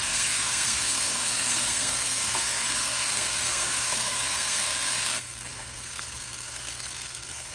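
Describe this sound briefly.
Chopped onion and tomato frying in olive oil in a skillet, sizzling steadily.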